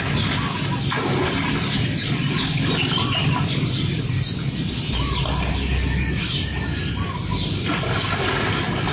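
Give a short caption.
Small birds chirping repeatedly over light water splashing from a swimmer's freestyle strokes, with a low steady hum underneath.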